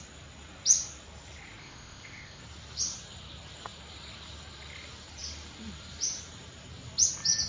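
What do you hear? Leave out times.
Birds chirping in the forest: an irregular series of short, sharp, high chirps, each falling quickly in pitch, over a steady high insect drone.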